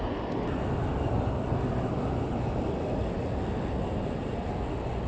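Wind buffeting an action camera's microphone on a moving bicycle: a steady low rumble of rushing air.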